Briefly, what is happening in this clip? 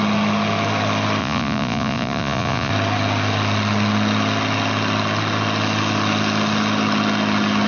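Red International Harvester tractor's engine pulling a weight-transfer sled under heavy load, running at a steady engine speed.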